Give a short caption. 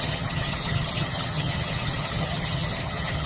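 Hot oil bubbling and sizzling steadily as food deep-fries in a Presto Kitchen Kettle electric multi-cooker.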